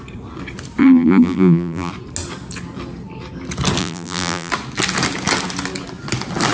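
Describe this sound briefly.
Plastic bag of Ritz crackers crinkling and rustling in irregular bursts as it is handled, with crunching.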